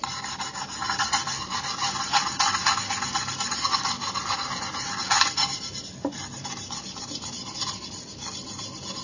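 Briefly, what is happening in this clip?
Toothbrush bristles scrubbing the aluminium body of a GI rifle magazine wet with acetone, to lift old adhesive residue. The scrubbing is brisk and continuous.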